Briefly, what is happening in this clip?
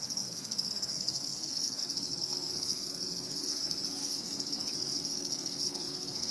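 Steady, high-pitched chorus of insects buzzing continuously.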